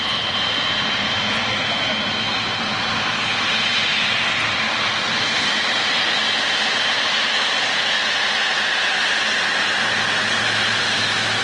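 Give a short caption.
Boeing 777 freighter's two GE90 turbofans running at taxi power as the jet taxis past: a steady high whine over a broad jet rush.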